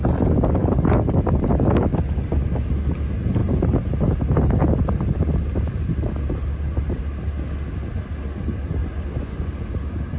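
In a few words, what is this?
wind noise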